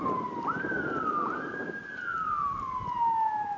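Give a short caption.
Emergency vehicle siren wailing: four sweeps, each climbing quickly and sliding slowly down, over wind noise on the microphone.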